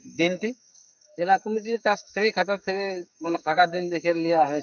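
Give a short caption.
Men talking, over a steady high-pitched drone of insects such as crickets.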